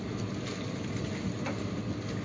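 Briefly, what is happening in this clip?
Large commercial dough mixer with a kneading arm running, a steady mechanical drone and low hum with scattered light clicks and knocks.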